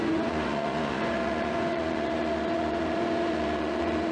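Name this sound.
diesel engine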